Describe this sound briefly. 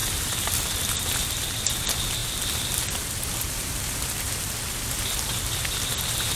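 Steady hiss from a Campark T80A trail camera's microphone and recording circuit.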